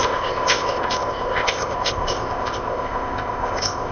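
Close-up mouth sounds of chewing a fried chicken sandwich: scattered soft clicks and crackles, over a faint steady high-pitched tone.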